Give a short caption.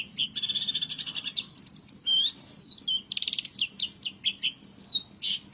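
Long-tailed shrike (cendet) calling.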